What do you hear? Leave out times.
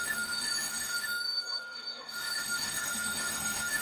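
Telephone ringing: two long rings with a short break between them, an incoming call.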